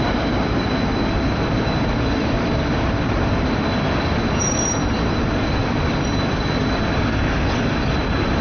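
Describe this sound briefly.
Bombardier rubber-tyred driverless metro train pulling out of the depot along the guideway, a steady rolling noise.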